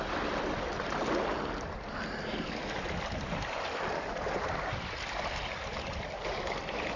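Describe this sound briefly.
Wind on the microphone and small waves washing against a rocky shore, with a spinning reel being wound against a hooked fish.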